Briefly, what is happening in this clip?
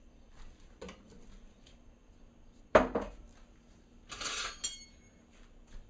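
Kitchen dishes and utensils clattering.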